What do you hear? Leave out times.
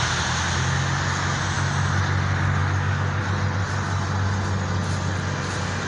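Steady low motor-vehicle engine hum with road traffic noise.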